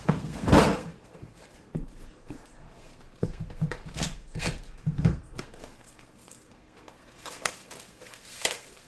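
Handling noises at a desk: scattered light clicks and knocks with some rustling as card-break supplies are picked up and moved, and one louder brief rustle about half a second in.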